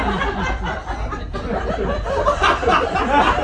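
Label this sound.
audience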